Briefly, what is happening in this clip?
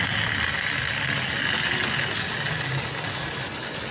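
Model railway prairie tank locomotive 4589 running along the track with a coach train, its electric motor whirring over a steady hiss of wheels on rail.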